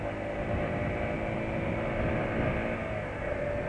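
Yamaha XTZ 125 motorcycle's single-cylinder engine running steadily while riding on the highway, with wind and road noise on the onboard microphone.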